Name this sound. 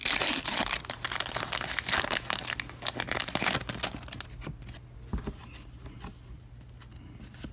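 card pack wrapper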